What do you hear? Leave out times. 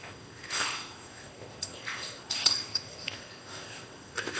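A few light, irregularly spaced clinks of metal kitchenware, like a spoon knocking against a pan or utensil, over a quiet background.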